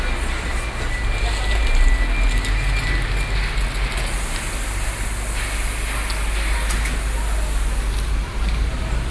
Neipi Rd., Su'ao Township - soundwalk
Next to the pier, Through a variety of small factories, Into the Fish Market, Traffic Sound, Hot weather
Suao Township, Yilan County, Taiwan, July 2014